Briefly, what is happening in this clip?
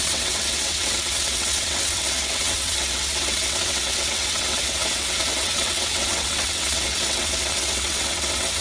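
Dry ice blaster jetting compressed air and dry ice pellets against brick to strip pasted paper and glue: a loud, steady, unbroken hiss. A low steady engine drone runs underneath.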